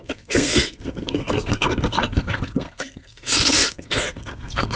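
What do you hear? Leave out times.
Close-miked eating sounds: crunchy bites and chewing of sauced fried chicken, with spicy ramen noodles being eaten, broken by two short silences.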